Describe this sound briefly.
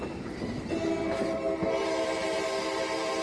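Diesel locomotive horn at the head of the train, heard from a passenger car behind.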